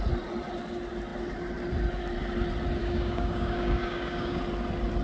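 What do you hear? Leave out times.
Diesel locomotives of a BNSF freight train working upgrade: a steady engine drone with a held whine over a low rumble, slowly growing louder as the train approaches.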